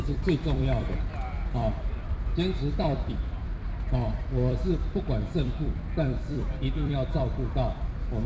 中正區 (Zhongzheng)Taipei City, Taiwan - Sounds of 'No Nuke'
中正區 (Zhongzheng), 台北市 (Taipei City), 中華民國, 15 March 2013